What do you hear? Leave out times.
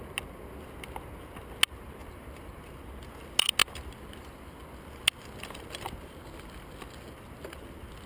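Merida TFS 800D mountain bike ridden over a rough gravel and dirt trail: a steady rumble of tyres on the ground, with sharp clacks and rattles scattered through as the bike jolts over stones.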